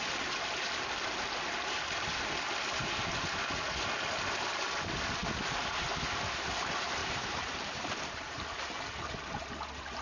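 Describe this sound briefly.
Water rushing and splashing along the hull and stern of a sailboat under way.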